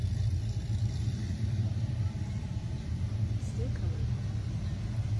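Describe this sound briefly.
Classic Holden sedans driving slowly past one after another, their engines giving a steady low rumble.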